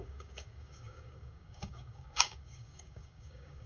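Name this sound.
handling noise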